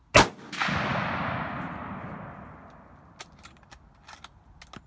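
Rifle shot, followed about half a second later by the louder boom of an exploding Tannerite target downrange, which rumbles and echoes away over about two seconds. A few light clicks follow near the end.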